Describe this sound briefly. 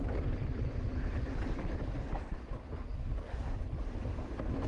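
Mountain bike descending a dry, rough dirt trail at speed: a steady rush of wind over the microphone, with the tyres rolling on loose dirt and the bike rattling over bumps.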